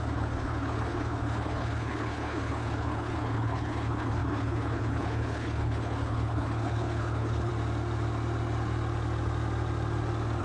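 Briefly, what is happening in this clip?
Volvo B6304T2 3.0-litre 24-valve turbocharged straight-six idling steadily, with no revving. It runs evenly, which the seller calls running excellently.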